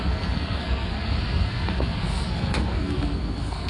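Outdoor city ambience picked up by a handheld camera: a steady low rumble of wind on the microphone and distant traffic, with two sharp clicks of handling about two and nearly three seconds in.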